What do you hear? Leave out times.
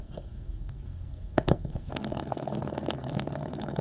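Small handling noises of a pry tool and fingers working on a Samsung Galaxy S23's internal parts.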